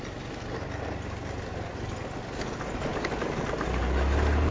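Honda Activa scooter's single-cylinder engine running with tyre rumble over a rough, stony dirt track. The low hum grows louder toward the end, then drops back shortly before it ends.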